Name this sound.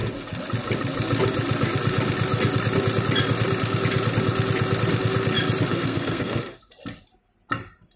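sewing machine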